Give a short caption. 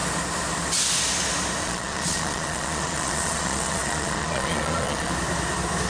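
Two CSX GE AC44CW diesel-electric locomotives, each with a 16-cylinder GE diesel engine, running under power as they move slowly past at close range.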